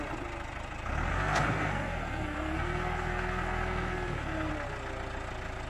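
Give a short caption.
Caterpillar 428 backhoe loader's turbo diesel engine running, its revs rising and falling as the front loader bucket scoops and lifts dirt.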